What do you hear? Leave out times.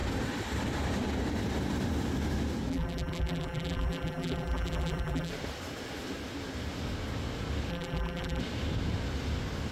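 Freight train passing through the station.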